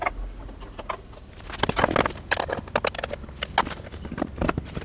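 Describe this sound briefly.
A string of sharp knocks, clicks and scrapes from objects being handled, broken by short silences and sudden cuts.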